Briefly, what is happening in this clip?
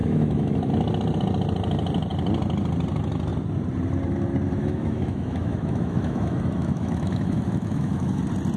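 A procession of motorcycles riding past one after another: cruisers, a sidecar outfit and trikes.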